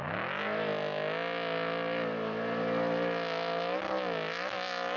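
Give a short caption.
Race engines of Trophy Trucks and Class 1 buggies revving hard and easing off through dirt turns, one vehicle after another. Their pitch rises and falls with the throttle, and the sound changes abruptly a few times as the shot cuts from one vehicle to the next.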